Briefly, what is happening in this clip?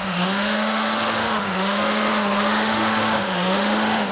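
Dodge Ram diesel pickup doing a burnout. The engine idles.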